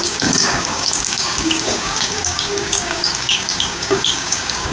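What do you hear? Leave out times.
Batter-coated cauliflower pieces deep-frying in hot oil in a metal kadai: a steady sizzling hiss with many small crackles and pops.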